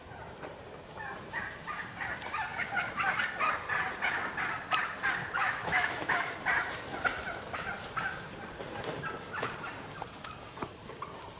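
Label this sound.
bird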